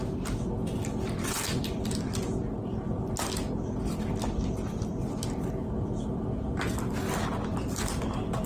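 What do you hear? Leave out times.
Brown paper liner of a takeout wing box crinkling and rustling as hands sort through chicken wings, with a few sharp crackles, over a steady low hum.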